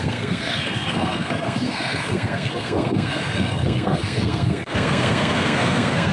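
Turbulent floodwater rushing and churning in a steady roar, with wind buffeting the microphone. About five seconds in, the sound cuts to a louder, hissier rush of water pouring through open barrage gates, which eases again near the end.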